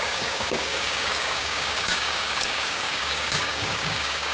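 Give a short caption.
Hot oil sizzling steadily around flour-dusted mud crab pieces frying in a wok.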